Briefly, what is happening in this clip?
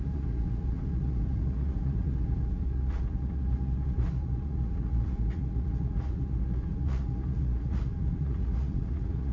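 Cabin noise of a Boeing 777-300ER taxiing: a steady low rumble.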